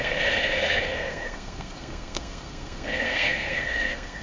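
Two long, soft blows of breath close to the microphone, each about a second and a half, each carrying a faint steady whistle.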